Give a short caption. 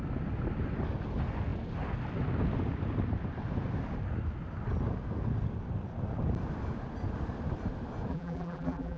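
Wind of paraglider flight buffeting the camera microphone: a steady, dense low noise with no let-up.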